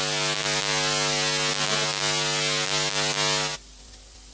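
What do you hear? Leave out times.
Angle grinder with a flap disc grinding rust off a steel axe head.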